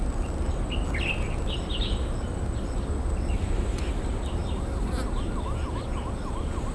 東三湖, 三湖村 Xihu Township - next to the high-speed railway
A variety of birds call, traffic sound, next to the high-speed railway, Binaural recordings, Sony PCM D100+ Soundman OKM II